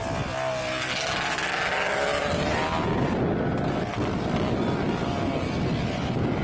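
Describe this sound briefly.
Historic racing motorcycles passing one after another, their engines rising and falling in pitch as each one approaches, goes by and pulls away.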